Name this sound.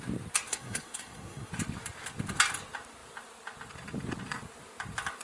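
honeybees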